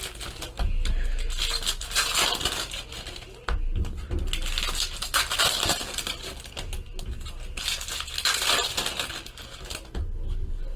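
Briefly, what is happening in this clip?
Foil baseball card pack wrappers being torn open and crinkled by hand, in irregular rustling bursts.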